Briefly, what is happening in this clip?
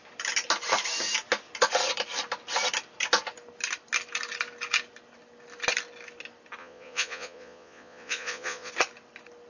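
Irregular clicks, taps and knocks of hand work on plastic parts.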